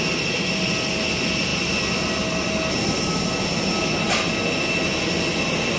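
Jet airliner's turbine running steadily on the apron, a constant rush with a high whine held at several pitches. A brief knock about four seconds in.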